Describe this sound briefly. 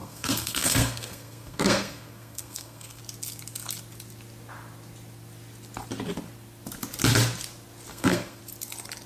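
Garlic cloves being peeled by hand on a wooden cutting board.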